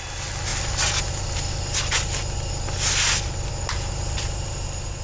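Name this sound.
sandblaster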